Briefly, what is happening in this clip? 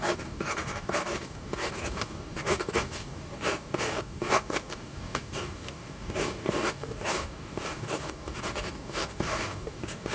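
Staedtler Mars Lumograph graphite pencil sketching on paper: a run of quick, irregular scratchy strokes as short lines are drawn one after another.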